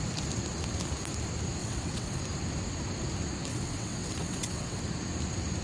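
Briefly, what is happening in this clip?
Insects trilling steadily in the undergrowth.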